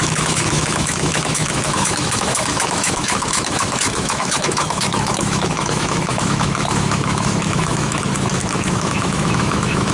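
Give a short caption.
Shod hooves of a singlefooting gaited horse, a Tennessee Walker, on asphalt: a fast, even clip-clop that keeps up throughout. A steady low engine hum runs underneath.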